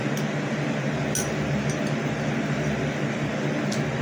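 Steady low hum and hiss of a running fan, with a couple of faint clicks in the first second and a half.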